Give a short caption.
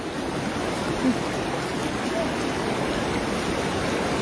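Steady rush of flowing stream water, churned by a man wading in it and groping through it with his hands.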